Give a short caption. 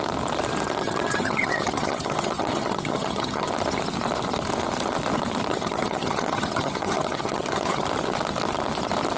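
Steady rain falling onto a shallow river's surface: a dense, even spread of countless small drop impacts on the water.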